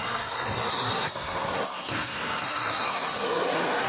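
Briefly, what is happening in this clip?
A basketball bouncing on a hardwood gym floor with repeated thumps, mixed with the short high-pitched squeaks of sneakers on the court during play.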